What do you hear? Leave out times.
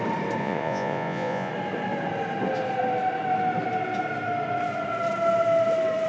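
Traction motor and inverter whine of a JR Kyushu 811 series electric train, heard from inside the motor car. Several tones glide slowly downward together as the train slows under braking, over the low rumble of the wheels and running gear.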